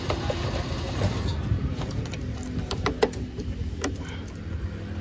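A motor vehicle engine idling steadily. From about one and a half seconds in, a scatter of sharp clicks and knocks sounds over it.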